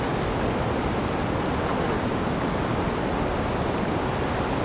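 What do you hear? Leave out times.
Steady rushing noise of fast river current and wind, with wind buffeting the microphone.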